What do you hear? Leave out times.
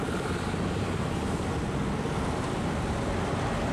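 Street traffic dominated by the low, steady rumble of a Scania 144L truck's V8 diesel engine as it moves slowly with a heavy load, with cars running alongside.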